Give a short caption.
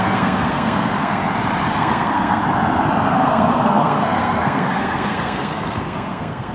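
Boeing 737-300's CFM56-3 turbofan engines at takeoff power as the airliner rolls down the runway and lifts off: a broad jet roar with a swirling, wavering quality.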